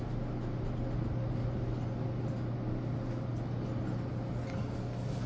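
Steady low hum inside a Dover traction elevator car, with a few faint clicks near the end.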